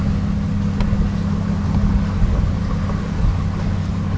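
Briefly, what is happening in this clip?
Bass boat's outboard motor running steadily at low speed.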